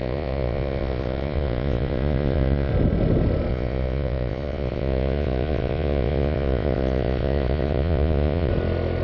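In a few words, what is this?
scooter engine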